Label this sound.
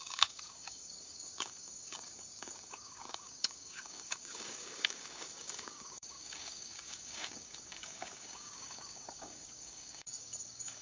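crickets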